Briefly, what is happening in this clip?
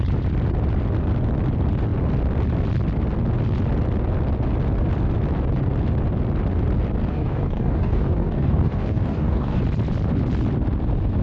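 Honda CB650R inline-four motorcycle engine running steadily on the move, mixed with heavy wind noise on the microphone.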